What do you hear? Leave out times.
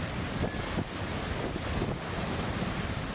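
Steady wind noise buffeting the microphone, an even rushing hiss.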